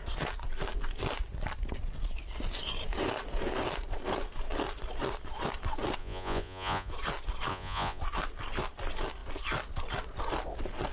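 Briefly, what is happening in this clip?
Crushed ice being chewed close to a clip-on microphone.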